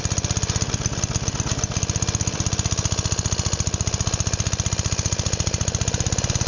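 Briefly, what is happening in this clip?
Ryobi petrol lawnmower's small four-stroke engine running steadily, unloaded, with an even rapid beat and no change in speed. The engine is smoky and, in the owner's view, not running as well as it should, which he puts down to a fuel leak from a dirty carburettor.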